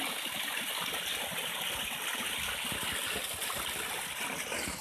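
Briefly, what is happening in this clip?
Small waterfall spilling over rocks into a shallow rock pool.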